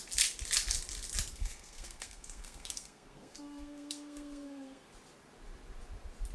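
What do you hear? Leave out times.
Tape being peeled off and crumpled from a freshly painted plastic LED puck light housing.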